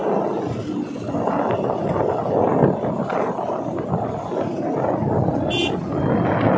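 Rushing road and wind noise while riding along in a moving vehicle, rising and falling in loudness, with a short high chirp about six seconds in.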